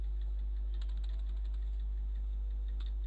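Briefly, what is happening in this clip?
Computer keyboard keystrokes.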